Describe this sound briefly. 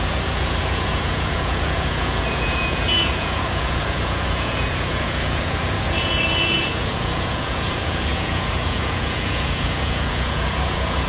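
City street traffic: a steady rumble of passing vehicles.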